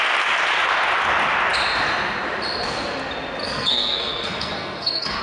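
Crowd noise in a gymnasium that fades over the first two seconds, followed by basketball shoes squeaking repeatedly on the hardwood court as players run and cut.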